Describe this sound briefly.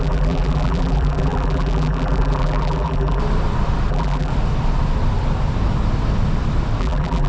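Car running, a steady low rumble of engine and road noise heard from inside the vehicle.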